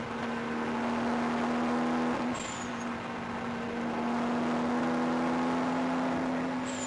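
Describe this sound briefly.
Toyota Supra's straight-six engine heard from inside the cabin, pulling hard at steady revs on a track lap.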